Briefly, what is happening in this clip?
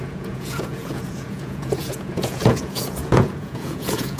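Clear plastic blister packaging being handled.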